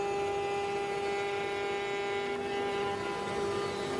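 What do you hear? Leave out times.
Five-axis CNC router's spindle whining steadily as a small end mill trims the edge of a thin black moulded part, over a constant cutting hiss.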